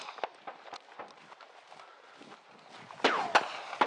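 Running footsteps and rustling through tall grass with the handheld camera jolting, then a cluster of loud sharp cracks a little after three seconds in.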